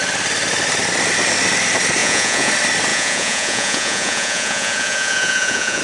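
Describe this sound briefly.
Honda Africa Twin's parallel-twin engine running as the motorcycle rides along a gravel dirt track, its note rising and falling with the throttle over a steady rush of noise.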